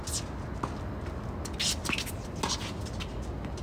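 Tennis ball struck by rackets and bouncing on a hard court during a doubles rally: a few sharp pops, the loudest about two and a half seconds in, another about half a second in and one near the end.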